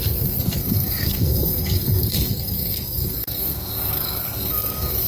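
Insects trilling steadily in a fast, even pulse, faint, with a low rumble underneath.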